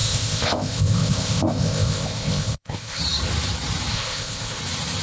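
A couple of knife strokes on a wooden chopping board while chillies are sliced, then, after a sudden cut, pork and sliced chillies stir-frying in a wok with a steady loud sizzle.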